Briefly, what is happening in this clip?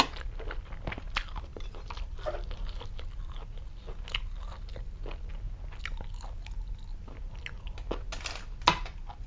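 Close-miked eating of stir-fried rice vermicelli with fried tofu: a steady run of chewing, wet mouth clicks and smacks.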